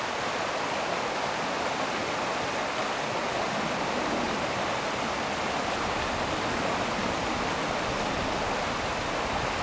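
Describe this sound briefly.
Shallow rocky stream running over small rapids and riffles: a steady, unchanging rush of water.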